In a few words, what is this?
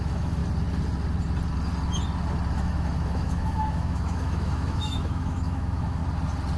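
bulldozer engine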